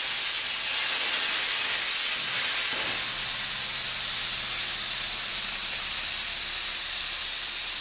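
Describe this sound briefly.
CNC plasma cutter's arc hissing steadily as the torch cuts through sheet metal, with the rush of its compressed air.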